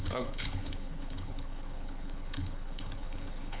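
Computer keyboard keys clicking in a few irregular, scattered keystrokes, as shortcuts are pressed while working in 3D software, over a low steady hum.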